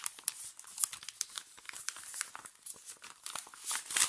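Clear plastic sleeve of a cross-stitch kit crinkling as it is pulled open and its paper contents slide out: a rapid, uneven run of crackles and rustles.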